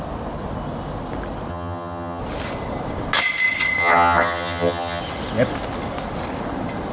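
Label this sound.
disc golf basket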